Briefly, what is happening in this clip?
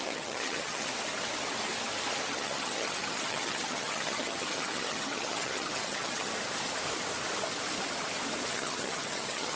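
Mountain valley stream flowing, a steady, even rush of water.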